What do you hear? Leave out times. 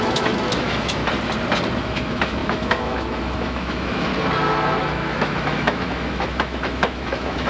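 Reading & Northern passenger train passing close by.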